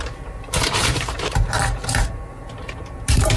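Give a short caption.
Kitchen handling sounds: plastic containers and utensils clicking and knocking.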